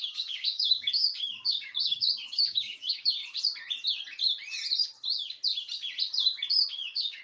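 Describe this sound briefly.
Caged male ultramarine grosbeak (azulão) singing a continuous, rambling warble of quick chirping notes with no pauses, the soft run-on 'surdina' subsong that the owner asks about.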